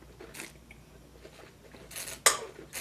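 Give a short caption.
Mouth sounds of a man tasting white wine: a series of short wet smacks and clicks as he works the wine around his mouth.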